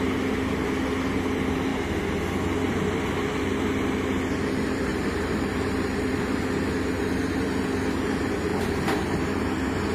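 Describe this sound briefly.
Diesel engine and hydraulics of an Italian IMT rotary piling rig running steadily, with a constant low hum and a steady mid-pitched drone.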